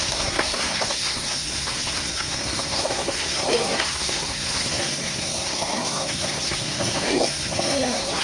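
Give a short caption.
A wet, soapy rug being scrubbed with a stiff hand brush: irregular brushing strokes over a steady watery hiss.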